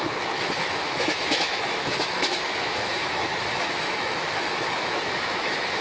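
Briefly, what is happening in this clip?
Passenger train running steadily, heard from inside a carriage: a dense rumble and rush of wheels on rails with occasional sharp clicks over rail joints.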